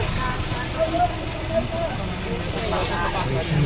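Steady engine and road rumble inside a moving passenger van, with faint talking in the cabin.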